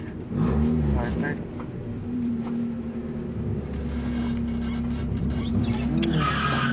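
Car engine heard from inside the cabin, running steadily, with short rises and falls in revs about half a second in and twice near the end.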